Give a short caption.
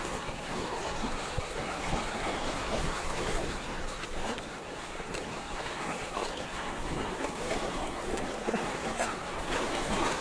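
Calm waves lapping: a continuous wash of water with many small splashes and slaps, rising and falling gently.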